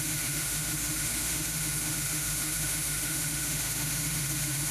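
1968 Camaro's carbureted engine idling steadily.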